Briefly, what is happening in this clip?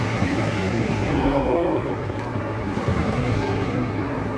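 Diesel-hauled passenger train rolling past along a platform: maroon coaches between two diesel locomotives.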